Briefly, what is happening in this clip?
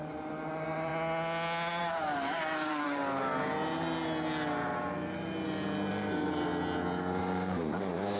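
Engines of several small racing motorcycles revving up and dropping back as they accelerate and brake around corners, their pitches overlapping.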